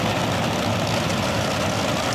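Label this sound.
dragster engine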